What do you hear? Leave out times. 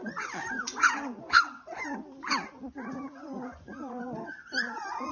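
A litter of 18-day-old Dalmatian puppies crying and squealing: many short, rising-and-falling high cries in quick succession, several voices overlapping. The puppies are unsettled after being moved to a new pen.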